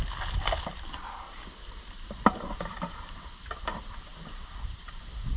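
Steady chorus of insects in the bush. Over it come a few light knocks and one sharp click about two and a half seconds in, as a snake hook works inside a plastic bucket.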